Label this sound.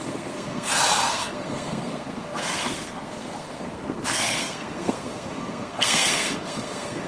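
breathing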